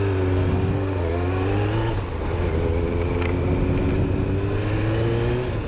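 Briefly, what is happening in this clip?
1998 Kawasaki Ninja ZX-7R's 750 cc inline-four engine running under way.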